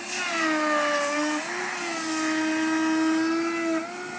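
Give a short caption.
Compact router running at high speed, a steady whine whose pitch dips and recovers again and again as the bit bites into the wood, cutting a decorative profile into a panel along a jig's guide rails.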